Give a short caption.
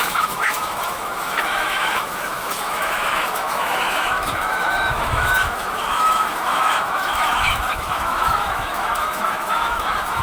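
Flock of caged laying hens clucking and calling continuously.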